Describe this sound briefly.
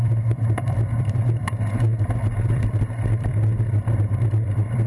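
Steady, loud rumble of wind and road vibration picked up by a handlebar-mounted GoPro Hero 2 in its waterproof housing as the bicycle rolls over wet streets, with a few faint clicks.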